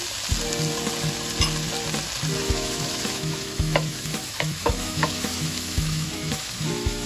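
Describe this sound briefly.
Onion and tomato pieces frying in a nonstick pan.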